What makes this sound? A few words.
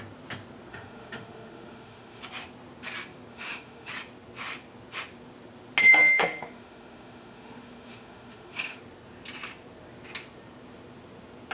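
pepper grinder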